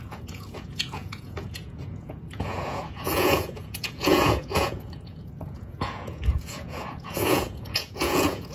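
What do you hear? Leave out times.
A person slurping and chewing noodles in broth close to the microphone, in repeated short noisy bursts with quieter chewing between.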